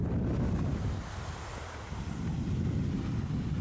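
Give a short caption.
Wind buffeting the microphone of a camera carried by a moving skier, a loud steady rumble, with the swelling hiss of skis sliding through slushy spring snow.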